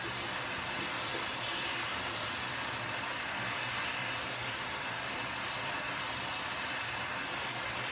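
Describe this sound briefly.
Bathroom sink faucet running.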